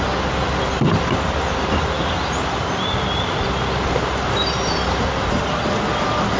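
Stone pestle knocking against a stone mortar: one sharp knock about a second in, followed quickly by two lighter ones, then soft grinding of the dry flakes in the bowl. Faint bird chirps in the background.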